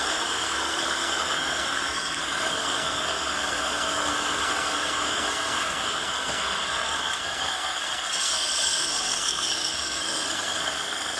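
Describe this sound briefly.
Onboard sound of a go-kart at racing speed: its engine's pitch slides up and down as it accelerates and lifts through the corners, half buried under a loud, steady rush of wind and mechanical noise.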